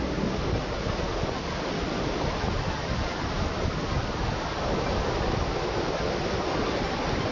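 Steady rushing of the Verzasca river's water flowing over granite boulders, an even noise that does not change.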